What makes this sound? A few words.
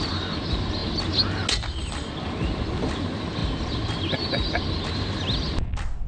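air rifle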